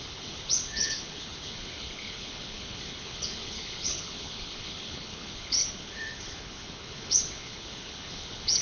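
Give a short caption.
Outdoor ambience: a steady high-pitched insect drone.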